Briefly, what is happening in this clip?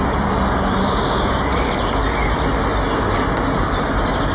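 Steady outdoor background hiss with faint, short, high bird chirps scattered throughout.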